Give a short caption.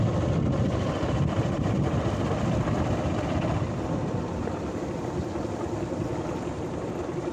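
An engine running, its pitch rising and falling slowly several times, over a steady rumble of wind on the microphone.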